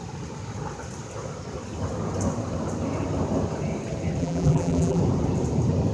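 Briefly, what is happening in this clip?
Rolling thunder.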